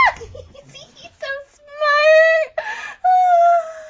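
A voice: a loud excited exclamation falling in pitch, then two long, high-pitched, drawn-out vocal cries, about two seconds and three and a half seconds in.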